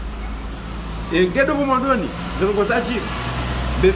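A man speaking for a couple of seconds after a short pause, over a steady low background rumble.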